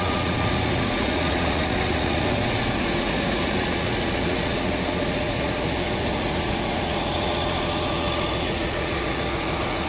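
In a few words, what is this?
loader engine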